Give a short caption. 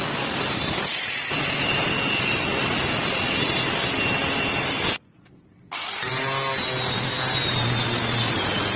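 Handheld electric angle grinder with a thin cut-off disc running at speed and cutting through a plastic water tank: a steady high whine over dense grinding noise.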